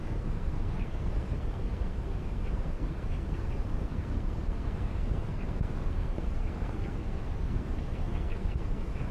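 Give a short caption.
Steady hiss and low rumble of a worn 16mm optical film soundtrack.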